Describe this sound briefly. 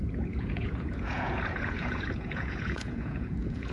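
Water lapping and sloshing against a kayak hull, with low wind rumble on the microphone.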